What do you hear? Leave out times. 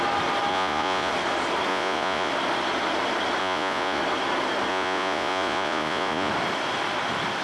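Class 66 diesel locomotive with its EMD two-stroke V12 engine running as it hauls an engineering train slowly along.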